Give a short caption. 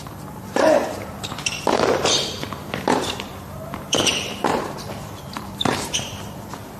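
Tennis rally on a hard court.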